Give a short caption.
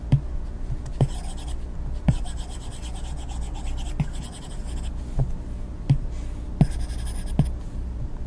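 Stylus drawing on an iPad Pro screen covered with a paper-texture film, its bare nib making scratchy strokes and light taps.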